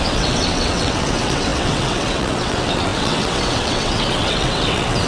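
Steady outdoor background hiss with faint, scattered high bird chirps.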